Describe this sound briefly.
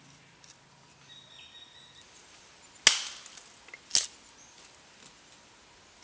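Sticks of wood clacking against each other as they are dropped and packed upright into a clay furnace: a few sharp knocks.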